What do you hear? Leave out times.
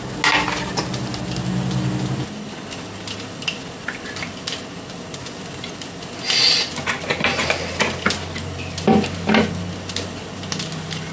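Chef's knife slicing a red onion on a plastic cutting board.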